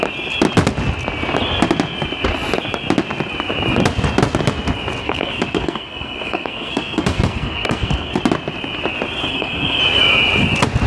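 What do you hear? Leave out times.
Fireworks display: aerial shells and rising comets going off in a rapid, uneven barrage of sharp bangs and crackles.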